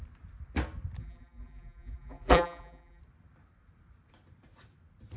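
Two knocks on a new sheet-metal fuel tank about two seconds apart, the second louder and briefly ringing, as the fuel vent and its gasket are pressed into their hole in the top of the tank.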